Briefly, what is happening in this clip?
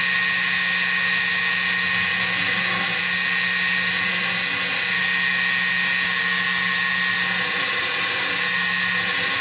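Belt grinder running with a steel knife blade pressed against the belt over a small-wheel attachment: a steady high whine over a grinding hiss as the wheel carves a scalloped, obsidian-like texture into the blade.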